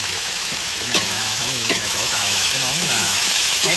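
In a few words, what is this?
frying food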